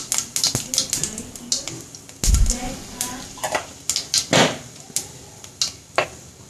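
Cumin seeds crackling and popping in hot oil in a wok: sharp, irregular pops that thin out and die away in the last second or so. There is a dull knock about two and a half seconds in.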